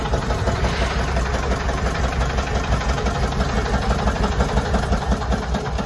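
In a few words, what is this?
boat engine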